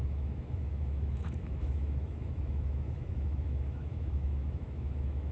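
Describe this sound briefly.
Steady low rumble of an approaching freight train's diesel locomotives, NS 22X's ES44AC and SD70ACe units.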